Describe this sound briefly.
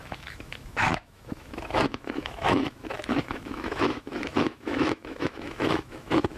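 A block of shaved ice being bitten and chewed close to the microphone.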